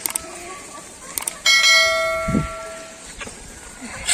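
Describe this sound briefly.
Free-range chickens clucking.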